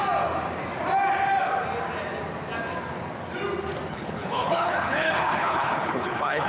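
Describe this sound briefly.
Indistinct shouting from coaches and spectators echoing in a gymnasium, with a few light knocks from wrestlers moving on the mat.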